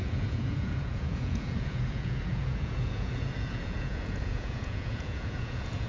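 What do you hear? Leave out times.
Double-stack intermodal freight train rolling past at close range, a steady low rumble of wagons and wheels on the rails with faint high wheel whine.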